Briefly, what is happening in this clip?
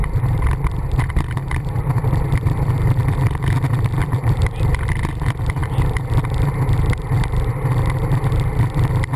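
Wind buffeting the microphone of a camera on a moving bicycle: a loud, steady, fluttering low rumble with road noise underneath.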